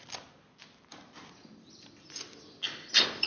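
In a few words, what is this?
paper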